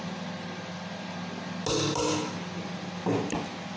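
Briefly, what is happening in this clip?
Scattered sharp knocks and clinks of a ladle and utensils against a large metal pot while food is dished into paper cups.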